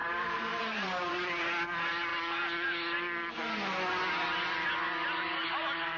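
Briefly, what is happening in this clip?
Racing motorcycle engines running at high revs, several at once.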